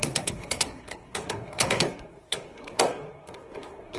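Ratchet strap buckle on a flatbed trailer being cranked to tension the cargo strap, its pawl clicking in short bursts about every half second as the handle is worked.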